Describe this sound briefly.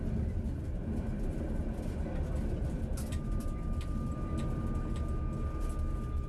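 Tram running along the street track, heard from the driver's cab: a steady low rumble of motors and wheels on rail.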